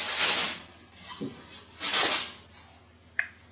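Kitchen handling sounds as a spoon and small bowl are washed: two short rushes of hiss, the first near the start and the second about one and a half seconds in.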